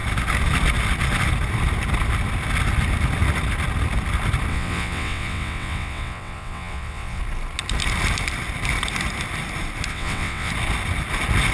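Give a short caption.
Land yacht rolling at speed across a hard dry lake bed: steady rumble of the wheels on the lakebed with wind buffeting the microphone.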